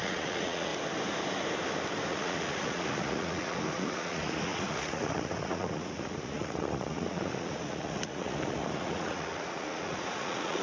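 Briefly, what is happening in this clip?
Surf breaking and washing up a sandy beach, with strong wind buffeting the microphone.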